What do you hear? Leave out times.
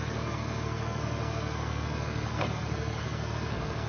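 Towable car-shell baler's hydraulic power unit running with a steady, loud low hum as the grab crane works.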